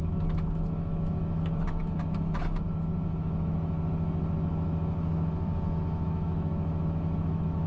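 Excavator diesel engine and hydraulic brush-cutter head running steadily, heard from inside the cab. A few brief crackles come through, about a second and two and a half seconds in.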